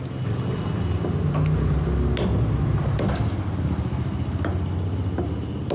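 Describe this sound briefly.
A large knife chopping through fish pieces onto a wooden log chopping block.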